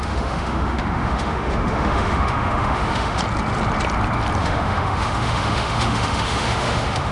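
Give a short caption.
Wind buffeting the microphone over a steady low rumble.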